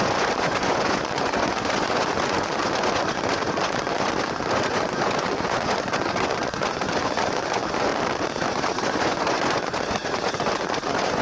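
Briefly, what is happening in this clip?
Steady rush of wind over a motorcycle-mounted camera at road speed, mixed with the bike's running and tyre noise.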